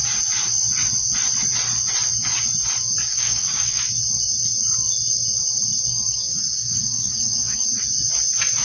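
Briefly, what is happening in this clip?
Steady high-pitched chorus of crickets chirping, with faint scattered clicks underneath.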